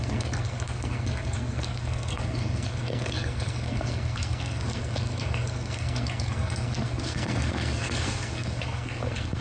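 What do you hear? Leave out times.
Cat lapping water from a toilet bowl.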